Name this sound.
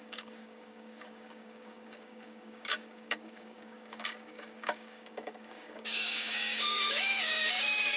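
electric drill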